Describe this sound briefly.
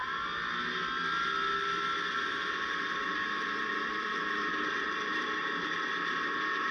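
Ruston Class 37 diesel engine sound played by a model locomotive's DCC sound decoder through an EM1 speaker. It comes on suddenly.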